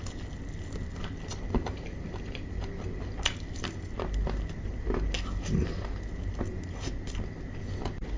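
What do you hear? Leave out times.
Close-miked chewing and biting of crispy fried chicken: irregular crunches and wet mouth sounds throughout, under a faint steady high hum.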